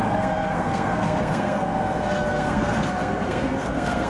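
Electric train running on the line, heard from inside at the front of the train: a steady rumble of wheels on rail with a traction-motor whine in two tones that slowly fall in pitch.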